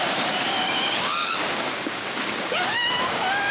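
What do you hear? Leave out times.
Ocean surf breaking and washing up the sand in a steady, loud rush, with voices of other people in the background.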